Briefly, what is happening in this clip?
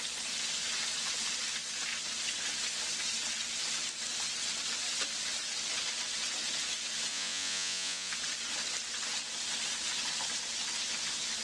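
Flour-dredged baby back ribs deep-frying in hot oil: a steady, loud sizzle and crackle. A few light clicks come as metal tongs turn the pieces over.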